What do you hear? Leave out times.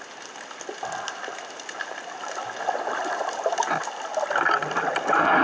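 Underwater sound picked up by a camera mounted on a speargun: a constant fine crackling of many tiny clicks.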